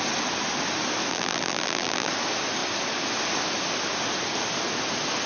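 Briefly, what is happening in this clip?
River rapids rushing over rocks: the steady, loud noise of white water.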